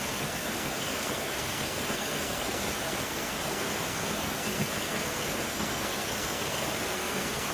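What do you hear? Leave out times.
Heavy rain pouring down, a steady even rush of water.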